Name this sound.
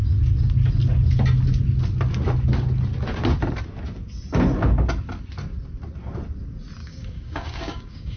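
cooking gear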